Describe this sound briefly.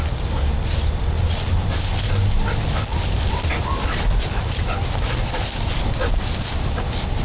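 German shorthaired pointer puppy and adult dogs playing on grass: scattered clicks and scuffling.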